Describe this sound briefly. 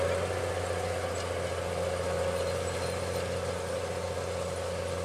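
Case IH Puma 180 CVX tractor's six-cylinder diesel engine running steadily while pulling a Lemken Saphir 7 seed drill through tilled soil.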